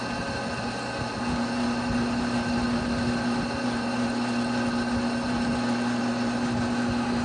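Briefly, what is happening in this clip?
Electric meat bandsaw running with a steady motor hum while its blade cuts through goat meat and bone.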